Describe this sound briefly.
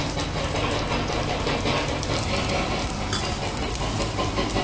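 Dosa batter and ghee sizzling on a hot cast-iron tawa: a steady crackling fizz.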